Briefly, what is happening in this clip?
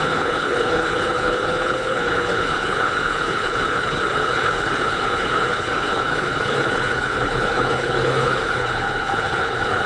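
Nissan Almera GTI rally car's 2.0-litre four-cylinder engine running hard at speed, heard from inside the cabin with loud road and tyre noise.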